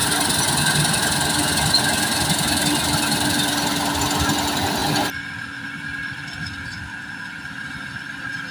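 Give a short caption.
New Holland 8070 combine harvester running close up as it cuts standing rice, a loud steady machine din with a low rumble.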